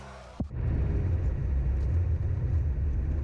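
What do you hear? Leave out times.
A 4x4's engine revs as it churns through mud and standing water, with splashing.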